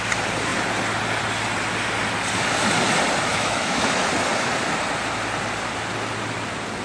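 Small waves washing up onto a sandy beach, a steady wash of surf that swells a little about two and a half seconds in.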